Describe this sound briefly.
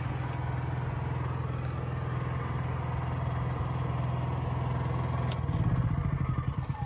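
Honda EU3000iS inverter generator, a single-cylinder four-stroke, running steadily.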